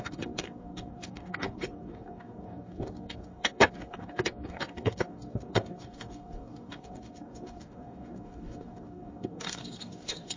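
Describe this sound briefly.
Light clattering and clicking of household items and organiser parts being handled under a kitchen sink.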